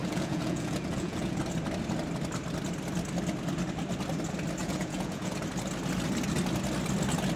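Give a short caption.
Cigarette Racing Aeromarine powerboat's twin engines running at low speed.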